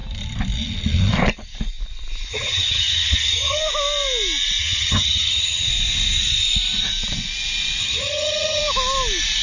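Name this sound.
zipline trolley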